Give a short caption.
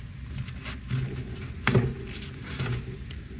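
Irregular scrapes, rubs and knocks of dirt being cleaned by hand from around a car's fuel pump housing.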